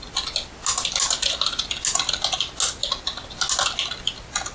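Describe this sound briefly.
Typing on a computer keyboard: quick, uneven runs of keystrokes with short pauses between them.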